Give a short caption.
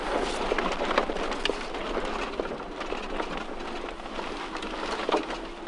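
Inside the cabin of a four-wheel drive driving slowly over a rough dirt and rock track: a continuous rumble of tyres on the ground with frequent knocks and rattles as the body jolts over bumps.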